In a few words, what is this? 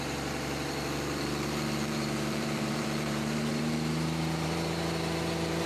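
diesel engine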